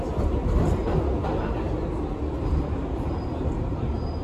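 R62A subway car of the New York (1) train running on the rails, a steady rumble.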